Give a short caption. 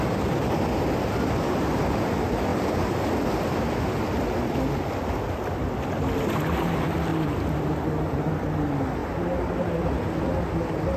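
Sea surf breaking and washing into the shallows.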